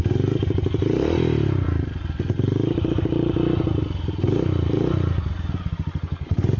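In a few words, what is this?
motorcycle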